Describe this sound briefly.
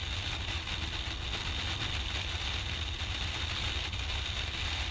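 Steady wind rush on a helmet-mounted camera microphone at highway speed, with a BMW R 1200 GS Adventure's boxer-twin engine running at a constant cruise underneath.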